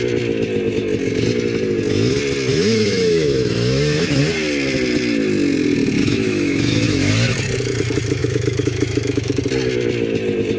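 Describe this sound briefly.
Dirt bike engine revved up and down over and over, its rear wheel spinning in loose dirt as the bike struggles to climb out of a steep, rooty hole.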